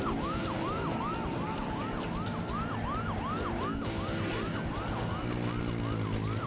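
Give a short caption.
Police vehicle siren in a fast yelp.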